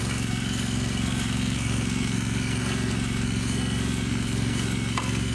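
Small gasoline engine running steadily at a constant speed, with an even, unchanging hum.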